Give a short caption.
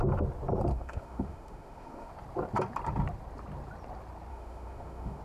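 Knocks and thumps on a bass boat.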